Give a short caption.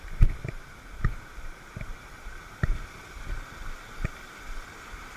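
Mountain stream rushing over boulders, a steady hiss of white water.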